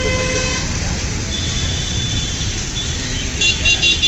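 Open-air city street ambience: a steady low traffic rumble, with a short steady-pitched horn toot in the first second and a run of quick high chirps near the end.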